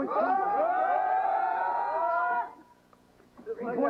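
Several men's voices yelling together in one long drawn-out shout that lasts about two and a half seconds and then stops. A man's voice starts again near the end.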